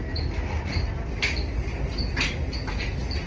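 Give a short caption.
Train rumble echoing in an underground railway station, with a few brief, thin, high-pitched squeals of wheels on rail and scattered sharp clicks.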